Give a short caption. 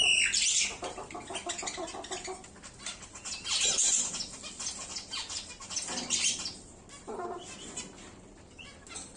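Zebra finches at a seed bowl.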